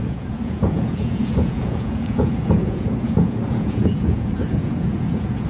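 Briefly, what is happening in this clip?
Subway train running at speed over a steel truss bridge, heard from inside the car.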